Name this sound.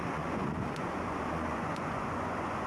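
vehicle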